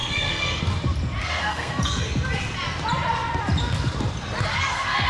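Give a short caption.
Indoor volleyball rally in a large gym: the ball being struck and players' feet hitting the court, with repeated knocks, under girls' voices calling out across the court and echoing in the hall.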